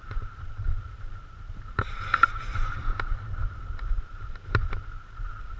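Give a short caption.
Skis sliding and hissing over snow on a downhill run, with a steady low wind rumble on a helmet-mounted camera and scattered sharp clicks.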